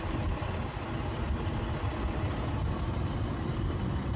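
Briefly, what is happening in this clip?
A semi tractor's diesel engine running steadily at low idle, a constant rumble, as the tractor-trailer creeps backward.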